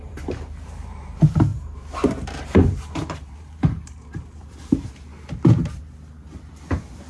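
Footsteps and knocks on the wooden companionway steps and cabin floor of a small sailing yacht: about ten irregular thuds, with a faint steady low hum underneath.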